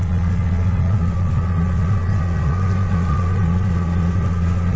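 Kubota 2741 four-wheel-drive tractor's diesel engine running steadily under load, pulling a disc harrow that throws soil up against sugarcane rows. Its pitch holds level the whole time, the engine not dropping its revs under the load.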